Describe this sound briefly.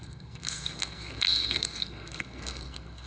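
Clear slime being kneaded and stretched by hand as blue pigment and glitter are worked in: irregular sticky pops and clicks.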